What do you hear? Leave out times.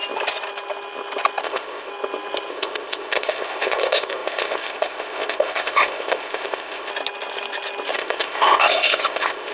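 Wire cutters snipping through cable ties and braided sleeving on a computer power supply's output leads, in a run of sharp irregular clicks, with the freed wires rustling and scraping as they are pulled apart.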